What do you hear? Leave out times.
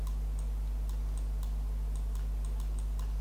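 Computer mouse button clicks, many short irregular clicks over a steady low electrical hum.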